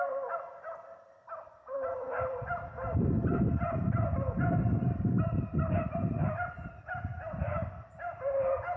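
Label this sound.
beagles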